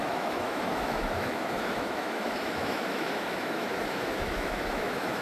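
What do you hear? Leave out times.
A shallow, fast mountain river running over rocks: a steady, even rush of water.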